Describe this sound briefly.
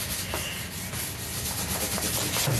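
Wax crayons scribbling back and forth on paper plates, a steady dry rubbing.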